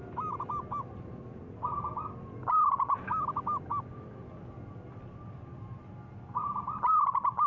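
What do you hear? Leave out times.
Zebra dove (perkutut) cooing.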